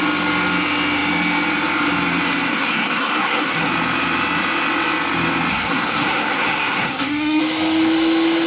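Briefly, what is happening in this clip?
Electric power pipe threading machine running.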